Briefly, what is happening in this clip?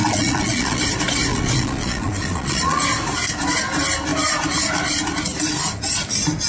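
Metal spoon stirring thick harira soup in a pot without pause, scraping and tapping against the pot in quick, continuous strokes. The constant stirring keeps the added starch from clumping as the soup thickens.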